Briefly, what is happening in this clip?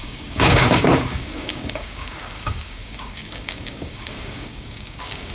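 Raviolis laid into a hot frying pan with a little olive oil, frying with a faint sizzle and light clicks of handling.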